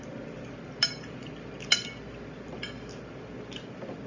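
Two sharp clinks of a metal fork on a ceramic plate, about a second in and again a second later, with fainter mouth clicks from chewing.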